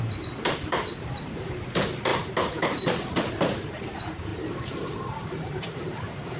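Cleaver chopping on a chopping block: sharp knocks in quick runs of about three a second, busiest from about two to four seconds in.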